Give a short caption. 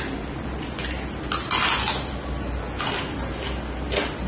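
Close-up eating sounds of a person eating by hand: short wet mouth clicks and smacks several times.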